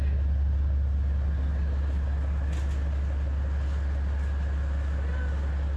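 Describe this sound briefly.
Loud, steady low drone of the RoRo ferry's running engine machinery, heard inside its enclosed car deck.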